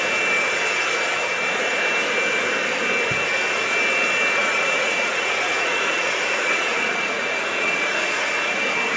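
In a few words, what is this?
background noise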